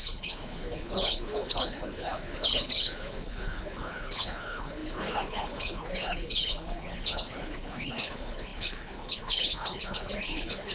India, Mumbai, jyotiba Phule Market, Crawford pets market, birds